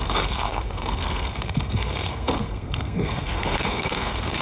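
Cabbage leaves crinkling and tearing as gloved hands pull the outer leaves back from a head of cabbage being harvested, with a quick run of crackles near the end.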